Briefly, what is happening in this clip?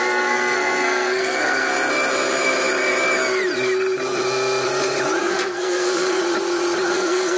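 SkyTrak telehandler engine running under throttle as the boom lowers a bundle of metal building parts.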